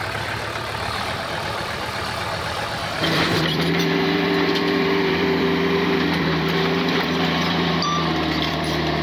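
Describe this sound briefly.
Small Komatsu bulldozer's diesel engine running under work, with scattered knocks and rattles.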